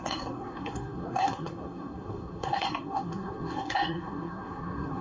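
Stainless steel mixing bowl knocking about five times, each knock with a short metallic ring, as sausages are scooped and tipped out of it with a wooden spoon.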